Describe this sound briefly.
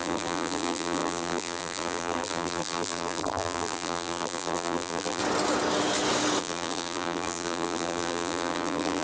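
Heavy-duty face lathe running with a steady hum as its tool turns a large rotor workpiece. Scattered metallic clinks and knocks come through.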